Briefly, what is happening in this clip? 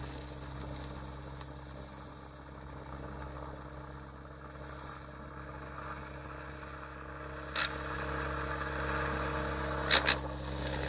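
RC helicopter hovering inverted low to the ground, its rotor blades and motor giving a steady hum with a thin high whine.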